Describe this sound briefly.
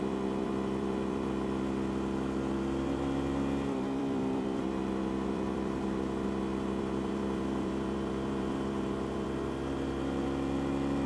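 Yamaha YZF-R3's stock 321 cc parallel-twin engine and exhaust under way.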